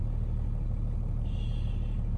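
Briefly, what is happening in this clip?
Pickup truck's engine and road noise heard from inside the cab while driving, a steady low drone.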